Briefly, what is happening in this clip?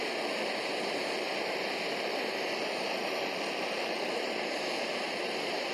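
Vintage brass Max Sievert blowtorch soldering iron burning steadily: its burner makes a constant rushing noise with a faint whistle over it, heating the copper soldering bit as it is test-fired after restoration.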